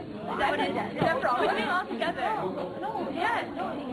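Speech: students talking in a classroom, one voice leading with chatter from others.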